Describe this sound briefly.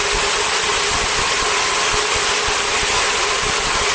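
Vertical high-speed film slitting machine running at a steady speed: a constant whir and hiss with a faint steady hum underneath.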